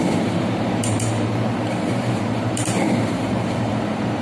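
A few sharp clicks of computer keys: a quick double click about a second in, another pair near three seconds, and a single one near the end, over a faint low hum.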